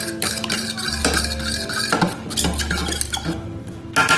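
A kitchen utensil scraping and tapping against a dish, with a louder ringing clink near the end.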